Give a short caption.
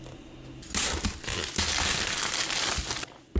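Clear plastic shrink-wrap being torn open by its pull tab and peeled off a cardboard phone box.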